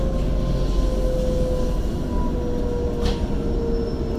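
Waratah A set electric train running, heard from inside the carriage: a steady rumble of wheels on rail under a thin electric motor whine that falls slowly in pitch as the train slows. A brief click comes about three seconds in.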